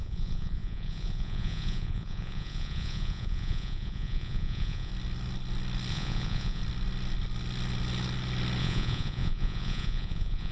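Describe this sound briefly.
John Deere 5055E tractor's three-cylinder diesel engine running steadily under load while pulling a rotary tiller through dry soil.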